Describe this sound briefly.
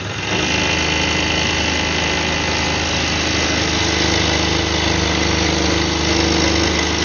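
Pégas 21-inch scroll saw running steadily, its fine fretsaw blade cutting a wooden tree slice.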